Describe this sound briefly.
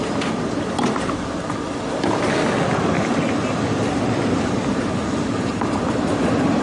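Tennis rally on clay.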